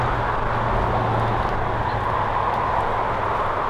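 Steady rushing outdoor background noise, with a low hum that fades out in the first second or so.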